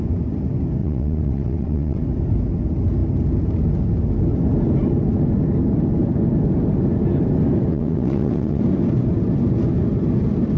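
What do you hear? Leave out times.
Cabin noise of a Boeing 737-200 landing, heard from a seat beside its Pratt & Whitney JT8D-9A engine: a loud, steady rush of engine and airflow.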